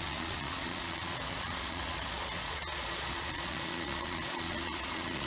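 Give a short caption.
Twin Pratt & Whitney Canada PT6A-28 turboprop engines on a Piper Cheyenne II running on the ground with their propellers turning: a steady high turbine whine over a low propeller drone.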